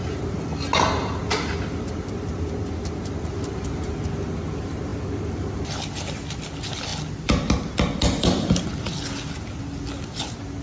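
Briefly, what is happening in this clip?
Wire balloon whisk clinking and scraping against a stainless steel mixing bowl as thick egg-yolk and flour batter is stirred.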